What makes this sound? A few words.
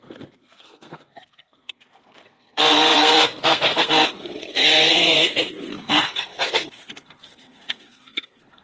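small engine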